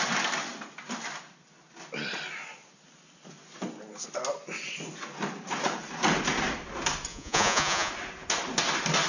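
Aluminium ladder clanking and scraping against wooden rafters as it is pushed up and slid into place overhead. An irregular run of knocks and rattles that gets busier near the end.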